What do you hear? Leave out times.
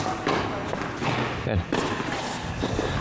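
Tennis balls being struck with rackets during volley practice.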